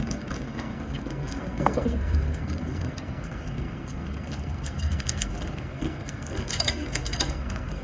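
Crunching and chewing of crispy ghost-pepper Mamee Monster dry instant-noodle snack, irregular sharp crunches with a thicker cluster about six and a half seconds in.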